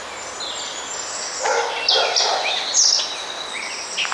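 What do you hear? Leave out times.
Woodland songbirds singing, bursts of rapid, high twittering phrases that come and go, over a steady background hiss.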